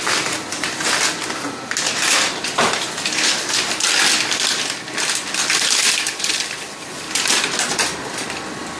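Clear plastic packaging of an IV fluid bag crinkling and rustling by hand in irregular bursts, with sharp crackles, dying down near the end.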